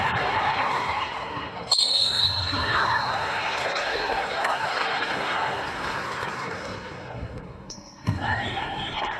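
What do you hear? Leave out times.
A basketball bouncing on a hardwood gym floor during play, with players' running footsteps, echoing in a large gym.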